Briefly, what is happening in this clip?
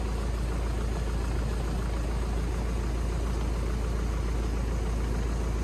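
An engine idling steadily, with a deep, constant low hum.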